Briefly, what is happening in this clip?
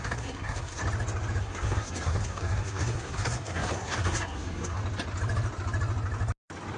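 Farm tractor's diesel engine running under way, a steady rapid low pulse from the exhaust.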